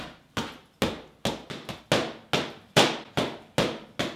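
Boxing gloves striking focus mitts in a steady run of punches, about two sharp smacks a second.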